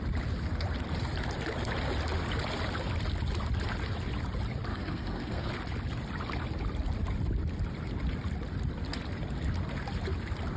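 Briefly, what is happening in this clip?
Low, steady rumble of a boat motor.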